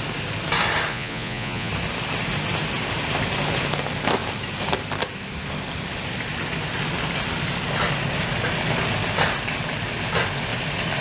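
Chicken drumsticks frying in hot oil in a wok: a steady sizzle with sharp spits and pops every second or two.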